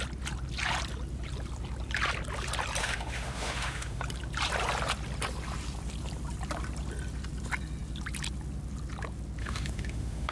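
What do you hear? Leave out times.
Shallow seawater splashing and trickling in irregular spurts as hands and rubber boots move through it, over a steady low rumble.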